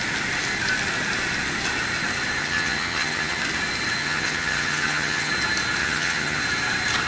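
Roomba robots' drive motors running steadily: a soft, even whir with a thin high whine over it and a few faint ticks.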